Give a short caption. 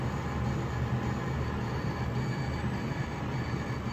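A 50 W CO2 laser engraver raster-engraving cardboard: the machine runs with a steady hum and whir, while the laser head's motors sweep it rapidly back and forth. A faint high whine comes and goes with each pass.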